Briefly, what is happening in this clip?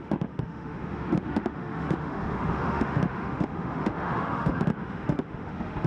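Fireworks display.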